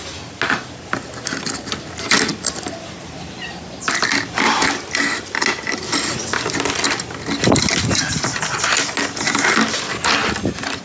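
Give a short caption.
Clicking and rattling of small hard plastic and metal parts being handled: a toy RC car's plastic chassis, small DC motors and loose screws. Sharp clicks are scattered throughout.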